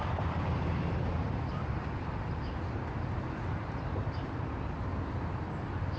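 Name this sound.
outdoor ambience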